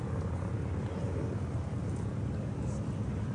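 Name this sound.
aircraft engine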